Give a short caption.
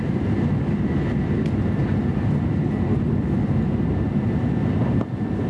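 Steady rumbling running noise heard inside the cabin of an N700A Shinkansen travelling at speed, with a faint steady high whine above it.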